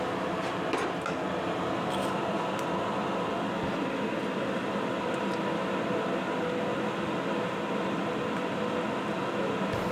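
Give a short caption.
A steady kitchen hum with a few sharp clinks and knocks of kitchenware.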